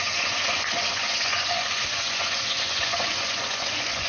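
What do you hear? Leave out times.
Chunks of onion and capsicum sizzling steadily in hot oil in a non-stick kadai, with a few faint knocks of pieces and the spoon against the pan.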